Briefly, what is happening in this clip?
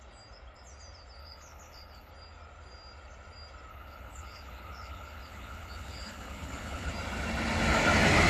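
A train on an electrified main line approaching and passing close by.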